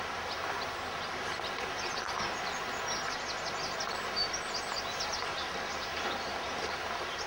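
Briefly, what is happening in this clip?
Outdoor ambience.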